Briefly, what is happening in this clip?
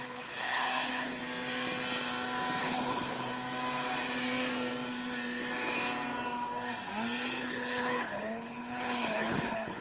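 Snowmobile two-stroke engine running at high, fairly steady revs.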